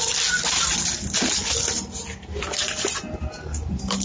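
Clear plastic bag crinkling and rustling around a boxed modem as it is handled and put down, loudest in the first second and a half, with a sharp click near the end.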